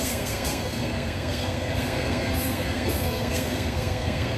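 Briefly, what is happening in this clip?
Loaded coal train's hopper cars rolling past close by: a steady rumble of steel wheels on rail, with clicks and clacks as the trucks cross rail joints.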